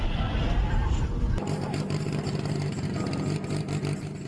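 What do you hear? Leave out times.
ZAZ Zaporozhets engine revving hard and accelerating from a drag-race launch, its pitch climbing and dropping several times through gear changes.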